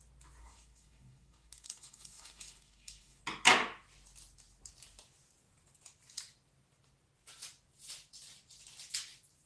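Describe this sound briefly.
Cardboard box and its packaging opened by hand.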